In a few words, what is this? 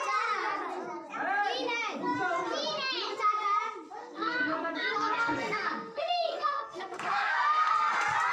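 children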